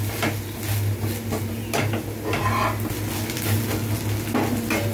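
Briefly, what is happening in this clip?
A spatula scraping and knocking against a non-stick frying pan as an oats chapatti is pressed and turned, in a string of irregular clicks and taps, with a faint sizzle and a steady low hum underneath.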